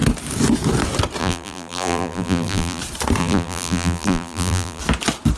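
Folding knife slitting the packing tape on a cardboard box, then tape tearing and cardboard flaps being pulled open: a run of irregular scrapes, crackles and light knocks, with a short squeal from the tape about one and a half seconds in.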